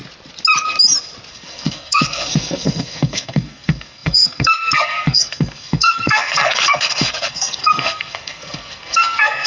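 Red standard poodle puppies giving short, high-pitched whining cries, in bursts several times over. A run of low thumps and scuffles sounds in the middle.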